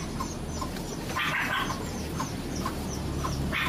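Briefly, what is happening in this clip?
Short animal calls in three clusters.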